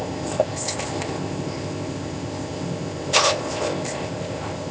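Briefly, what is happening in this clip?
Steady hum of kitchen machinery, with a few light clinks of crockery or utensils.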